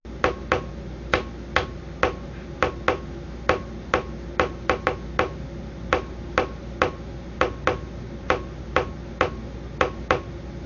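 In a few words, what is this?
ticking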